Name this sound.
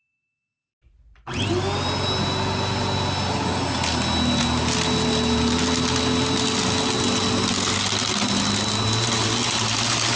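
vacuum cleaner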